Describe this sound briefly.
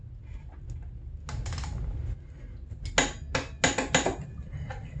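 Hand tools clinking and clicking against the dirt bike's front fork lower and axle, in scattered single ticks and short quick runs.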